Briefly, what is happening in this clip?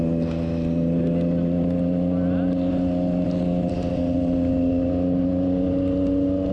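Triumph Daytona 675's three-cylinder engine pulling the bike along at road speed.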